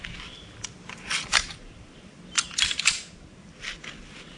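Sharp metallic clicks and clacks of a SIG Sauer P226 Mk25 pistol being handled and worked, not fired, in a few quick clusters.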